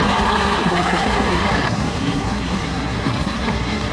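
A Maruti Suzuki Swift hatchback's engine running steadily as the car moves off and drives along the road. The sound shifts about two seconds in.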